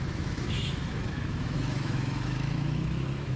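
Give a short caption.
Busy market street traffic.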